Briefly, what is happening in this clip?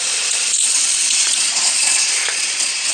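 Marbles rolling along plastic roller-coaster-style marble-run track, a steady rattling hiss with scattered sharp clicks.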